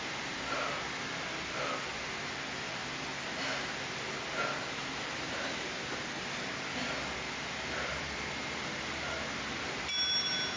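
A single bell-like chime rings out suddenly near the end and dies away over about a second, over a steady hiss. It is the interval timer's signal that the exercise set is over.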